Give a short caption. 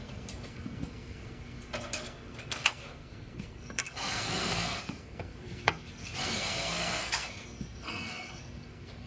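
A hex key turning the brass service valves on a split-type air conditioner's outdoor unit, with small metal clicks and several short hisses of refrigerant as the valves are opened into the newly vacuumed lines.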